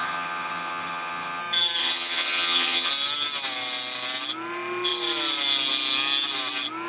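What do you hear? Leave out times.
Dremel Moto-Tool rotary tool with a diamond cutting bit.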